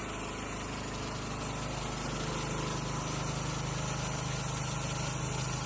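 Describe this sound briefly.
Diesel engine of an MJ3707-800 portable horizontal band sawmill running steadily while the band blade cuts through a large log.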